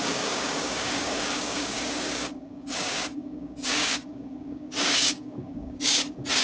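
Paint sprayed in one long hiss of about three seconds, then five short bursts in quick succession.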